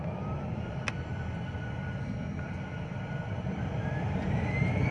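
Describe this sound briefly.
Jet airliner heard from the cabin on its takeoff roll: a steady deep rumble.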